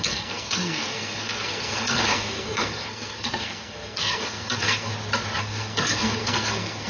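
Shrimp and vegetables stir-frying in a metal wok: a steady sizzle, broken by irregular sharp scrapes and knocks as the food is stirred and tossed against the pan.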